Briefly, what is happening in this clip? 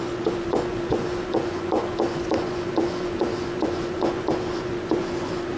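A stylus clicking and tapping on a tablet screen while words are handwritten.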